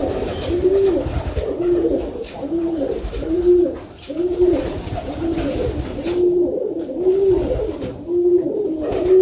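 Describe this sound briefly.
A flock of Alföldi-Körösi tumbler pigeons cooing continuously, many low coos overlapping in a rhythmic run.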